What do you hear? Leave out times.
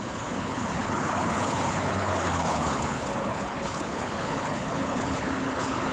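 Street traffic noise: motor vehicles running past in a steady road rumble.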